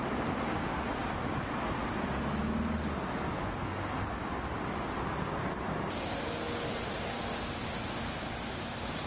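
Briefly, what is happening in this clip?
Steady hiss of road traffic, without distinct passes.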